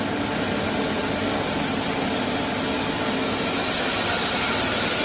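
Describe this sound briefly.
Wire-and-cable production machine running on test: a loud, steady whir and hiss, strongest in the high range.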